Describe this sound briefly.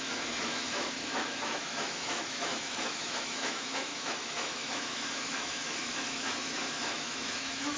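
High-velocity force dryer blowing a steady, loud hiss of air through its hose nozzle into a standard poodle's coat, with a faint motor hum beneath.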